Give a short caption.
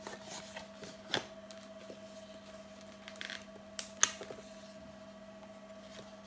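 Hands handling a cardboard watch box, its inner box and a suede pouch: scattered light clicks, taps and rustles.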